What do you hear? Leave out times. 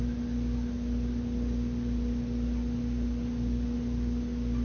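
A faint, steady hum with a constant pitched tone that never changes.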